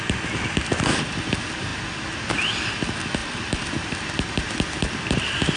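A stylus tapping and dragging on a tablet screen during handwriting: a string of light, irregular clicks over a faint steady hiss.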